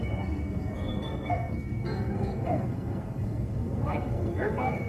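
Boeing 777-300ER airliner passing high overhead, heard as a low steady rumble, with wind chimes ringing and a few short high yelps over it.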